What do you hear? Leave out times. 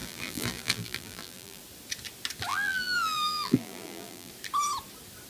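A tiny Siamese kitten batting a cork about on a plastic-covered table: many light, irregular clicks and taps of the cork and paws.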